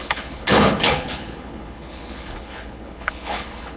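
A metal springform cake tin and the oven's wire rack clattering and scraping as the baked cake is lifted out of the oven: a short click, a louder scrape about a second in, and a light click near the end.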